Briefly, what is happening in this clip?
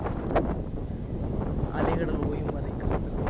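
Wind blowing across the microphone as a steady rumble, with waves breaking on a sandy shore underneath it.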